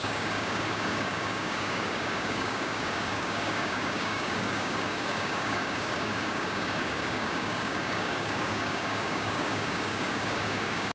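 Steady machinery noise of a plastic bag factory: an even, unchanging hiss with a low hum underneath, which cuts off abruptly near the end.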